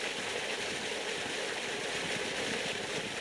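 Water gushing and churning, a steady, even rush.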